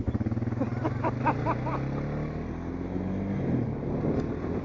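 ATV engine accelerating along a gravel trail, its pitch climbing over the first couple of seconds and then settling lower, with wind noise on the helmet microphone.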